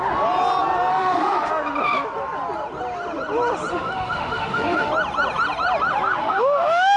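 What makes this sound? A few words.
police siren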